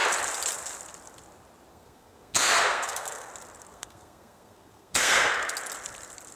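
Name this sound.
revolver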